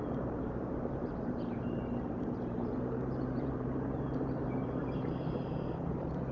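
Steady low engine-like drone over outdoor background noise, a little stronger from about two and a half seconds in, with a few faint high chirps.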